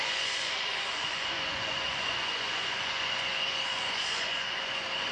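F-16 fighter's jet engine running with a steady rushing sound and a constant high whine as the jet rolls along the runway.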